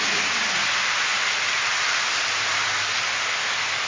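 HO-scale model double-stack container cars rolling past on the track: a steady, even rushing noise with a low hum underneath.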